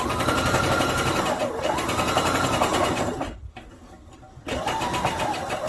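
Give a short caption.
Pfaff expression 3.5 computerised sewing machine stitching a topstitch.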